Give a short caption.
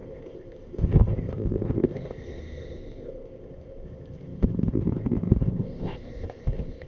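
Scuba diver breathing through a regulator underwater. Each breath is a short hiss on the inhale.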